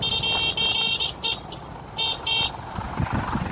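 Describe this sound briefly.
Steady road and traffic noise heard from a vehicle moving along a road, with several short, sharp, high-pitched bursts.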